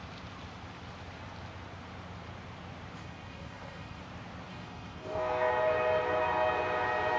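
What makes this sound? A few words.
train horn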